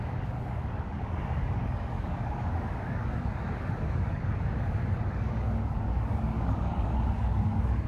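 Steady road-traffic noise: a continuous low rumble with a hiss of tyres, even in level throughout.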